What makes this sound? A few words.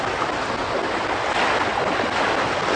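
ocean waves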